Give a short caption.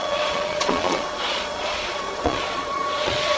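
Canister vacuum cleaner running with a steady, high motor whine while the floor nozzle is worked over a rug, with occasional short clicks and knocks.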